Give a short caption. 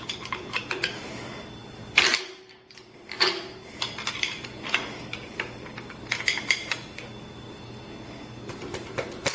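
Steel tools and engine parts clinking and tapping as the fuel injectors are worked loose and lifted out of a Cummins 24-valve common-rail cylinder head: many separate clicks and clanks at an uneven pace, with short pauses.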